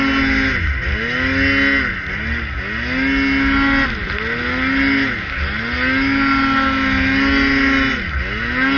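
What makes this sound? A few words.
snowmobile engine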